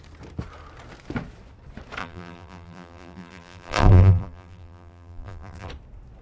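A door slamming shut once, a single heavy thud about three and a half seconds in, with a few faint knocks before it.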